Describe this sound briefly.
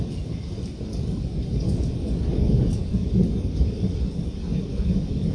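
Thunderstorm: a continuous low rumble of thunder over steady falling rain.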